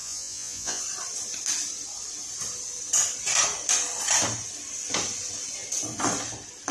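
A spoon scraping and clattering in a cooking pan as a banana-stem stir-fry is stirred, with grated coconut being mixed in. The strokes are short and irregular, about one or two a second.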